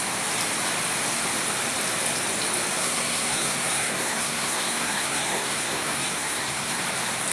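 Water running through an underground tunnel: a steady, even rush that does not change.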